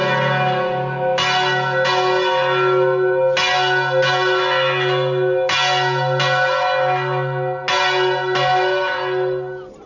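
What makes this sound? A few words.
church bell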